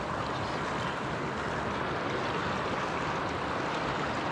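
Fast-flowing mountain river rushing over cobbles and rocks: a steady wash of moving water.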